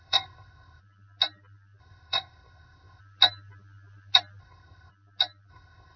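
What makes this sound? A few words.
clock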